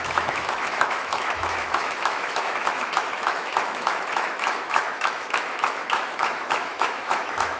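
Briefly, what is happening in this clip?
Applause from the members of a legislative chamber, many people clapping together, with a quick even beat of single claps standing out.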